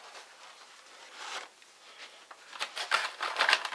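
Carded blister packages of toy cars being gathered up and handled: a brief rustle about one and a half seconds in, then a quick run of plastic-and-card clicks and scrapes near the end.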